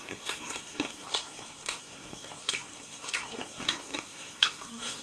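Close-up mouth sounds of a person eating saucy chicken feet by hand: irregular short wet smacks and chewing clicks, one louder smack about four and a half seconds in.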